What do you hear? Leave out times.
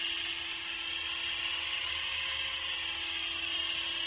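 Tarot 450 Sport electric RC helicopter in flight: the high-pitched whine of its electric motor and spinning rotor, bending up and down in pitch as it moves about and passes.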